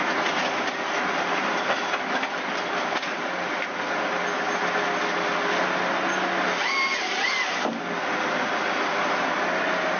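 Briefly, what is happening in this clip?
Excavator's diesel engine running steadily under load as its tree-felling grapple head works, with three short bursts of high hissing and a rising-and-falling whine from the hydraulics.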